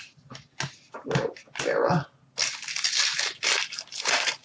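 Trading cards flicked and shuffled in the hands with short rustles and clicks. Then, from about halfway, a plastic card-pack wrapper crinkles and tears as a pack is opened.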